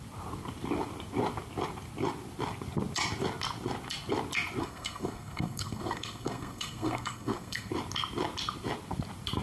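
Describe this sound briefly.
Close-up chewing and lip-smacking of a juicy pink pomelo-pulp mash, a rapid run of wet smacks and clicks with a few short quieter gaps.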